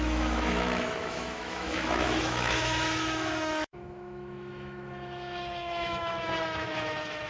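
SAB Goblin 770 electric RC helicopter in flight: the whine of its electric motor with the rush of the rotor blades, growing louder twice. The sound cuts out for an instant about three and a half seconds in, then the whine slowly falls in pitch.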